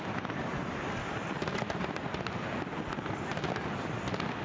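A dense barrage of aerial fireworks shells bursting one after another. Overlapping booms mix with many sharp cracks.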